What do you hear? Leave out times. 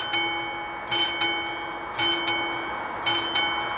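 Level-crossing warning bell of an AŽD 71 signal, a classic electric striking bell, ringing in a steady repeated rhythm, each stroke ringing on. The crossing is active, warning of an approaching train.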